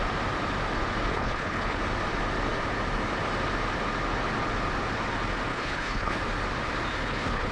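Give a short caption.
A train running on the line: steady rolling noise with a whine.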